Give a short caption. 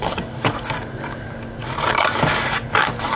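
Small scissors snipping through card stock in a string of irregular sharp cuts, with the card being handled between them.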